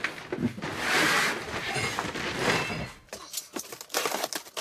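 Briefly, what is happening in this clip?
A large cardboard box being handled and opened.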